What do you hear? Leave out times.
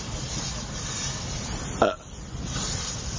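Steam tank locomotive and its vintage wooden carriages rolling slowly past.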